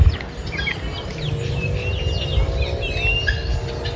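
Small birds chirping and calling in many short, quick notes, over a faint steady hum.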